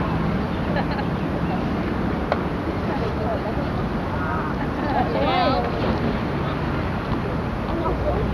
Soundscapes > Urban
070 PEDROINESBRIDGE FARAWAY-TRAFFIC PEOPLE CONSTRUCTION-NOISES
Sounds recorded between Jardim Botânico and Convento de São Francisco (Coimbra, Portugal, 2018). Recorded with Zoom H4n mk1, using either built-in mics, Røde shotgun (I forgot which model...) and different hydrophones built by Henrique Fernandes from Sonoscopia.